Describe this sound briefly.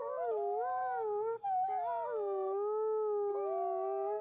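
Two gray wolves howling together in chorus.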